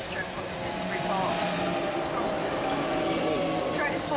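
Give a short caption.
Class 365 electric multiple unit running in and braking alongside the platform.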